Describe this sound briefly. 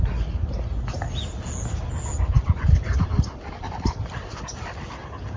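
A Great Pyrenees and a cocker spaniel puppy playing rough.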